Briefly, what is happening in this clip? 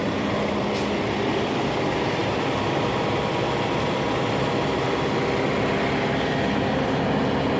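Steady engine noise from running vehicles, with rubbing from a hand on the microphone.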